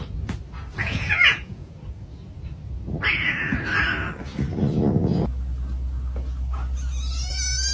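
A cat giving two rough, noisy cries in the first half. Then, near the end, a small tabby kitten lets out a high, wavering meow.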